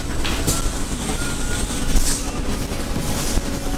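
Loud, steady rumbling and rattling of production machinery, with scattered clicks.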